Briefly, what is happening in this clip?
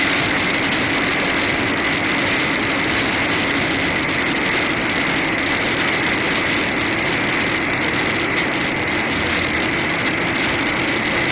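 Steady engine drone and road noise inside a vehicle cruising at highway speed, with a constant low hum and a steady high whine.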